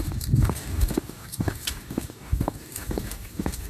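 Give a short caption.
Footsteps and irregular knocks and thumps of someone walking along a tarmac lane, over a low rumble.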